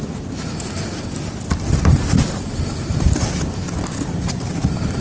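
A cat's paws scrabbling and crunching in snow on a car's hood and windshield as it tries to climb, with a few knocks, the loudest a quick pair of thumps about two seconds in.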